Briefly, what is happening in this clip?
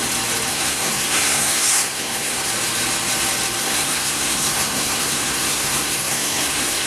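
Bandsaw with a coarse blade running and crosscutting small walnut strips held against a wooden backer.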